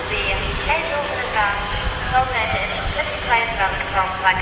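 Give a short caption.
Indistinct voices over an NS Koploper electric multiple unit running into a station platform.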